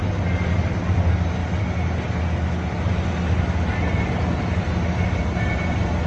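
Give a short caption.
Cabin noise of a 1997 Hino RK2HM bus cruising at speed on a wet road: a steady low engine drone under a constant rush of tyre and road noise.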